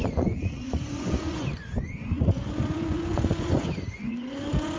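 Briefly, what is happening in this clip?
Snow Joe SJ623E snow thrower's 15-amp electric motor running with a steady whine that again and again drops in pitch and climbs back: the motor bogging under the load of deep snow and recovering.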